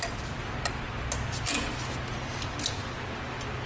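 A handful of light metallic clicks and clinks, the loudest a little under two seconds in, as a thin metal hot-air choke tube is worked loose and pulled out, over a steady low hum.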